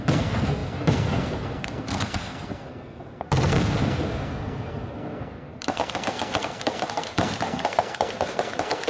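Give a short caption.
Daytime fireworks.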